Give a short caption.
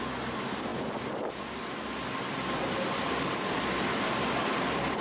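Sightseeing cruise boat under way.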